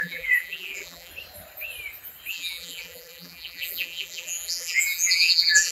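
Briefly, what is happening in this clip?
Background nature recording of songbirds.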